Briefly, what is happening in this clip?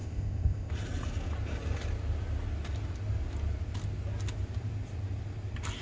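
Small electric drive motor of a toy RC off-road rock crawler running with a steady hum.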